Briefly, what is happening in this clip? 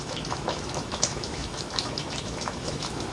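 Fresh mozzarella being torn apart by hand and dropped onto gnocchi in tomato sauce: faint, irregular small clicks and taps.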